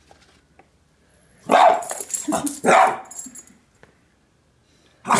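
Boston Terrier barking: a quick run of three barks a couple of seconds in, then one more bark near the end.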